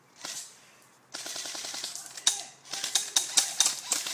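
Airsoft rifles firing in a woodland skirmish: a rapid burst of shots begins about a second in, followed by a quick, irregular string of sharp cracks from several guns.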